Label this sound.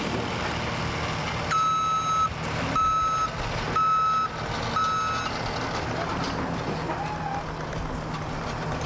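backup alarm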